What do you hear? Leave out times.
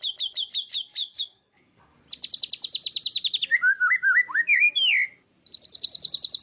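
White-rumped shama (murai batu) singing in harsh, rapid-fire phrases: fast rattling trills of quickly repeated notes alternate with lower slurred whistles that swoop up and down.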